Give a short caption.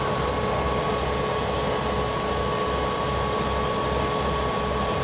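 Cabin noise of a Piper PA-30 Twin Comanche on approach to land: its two four-cylinder Lycoming engines and propellers droning steadily.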